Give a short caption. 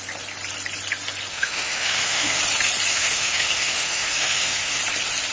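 Turmeric-coated chicken pieces shallow-frying in hot oil, sizzling steadily.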